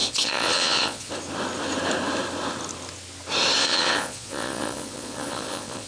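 A person's breathing close to the microphone: several slow, noisy breaths in and out, with a couple of faint clicks near the start.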